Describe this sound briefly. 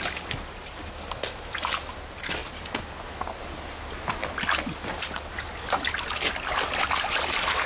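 Old English Sheepdog puppy lapping and splashing pond water with its muzzle, in irregular bouts of small splashes.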